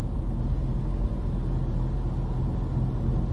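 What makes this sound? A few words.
turn signal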